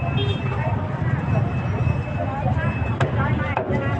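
Busy street-market ambience: a steady low rumble of motor traffic under people's voices talking, with two sharp knocks near the end.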